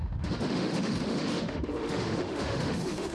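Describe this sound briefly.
Fireworks finale: a dense barrage of aerial shells bursting and crackling in rapid succession.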